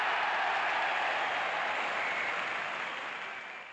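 Loud crowd applause, steady and even, fading out near the end.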